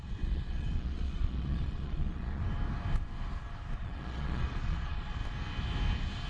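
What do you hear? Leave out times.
Camera drone's propellers whining steadily, several even high tones held over a constant low wind rumble.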